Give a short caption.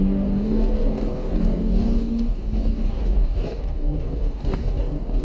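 Honda CRX's engine, heard from inside the cabin, pulled hard and let off again and again.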